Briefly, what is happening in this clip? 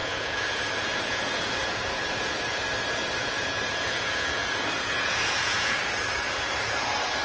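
Panasonic handheld hair dryer blowing steadily.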